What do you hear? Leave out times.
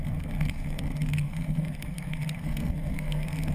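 Steady engine drone from the towing jet ski, under the rush of wind and water spray against the Hobie Tandem Island sailing kayak in stormy seas.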